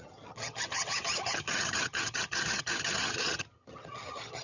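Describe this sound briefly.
Cordless drill-driver driving wood screws into pallet wood, the screw threads biting into the wood with a dense, rapid crackle.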